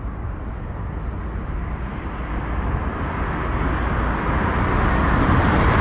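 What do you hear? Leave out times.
A vehicle passing by.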